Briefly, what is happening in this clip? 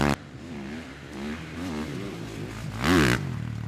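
Motocross dirt bike engines, a 450 among them, revving hard on the track. The pitch climbs and falls again and again as the bikes accelerate, shift and back off, with a few brief lulls.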